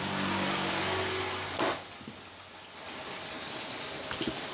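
A single sharp knock about two seconds in, over faint background noise with a low hum.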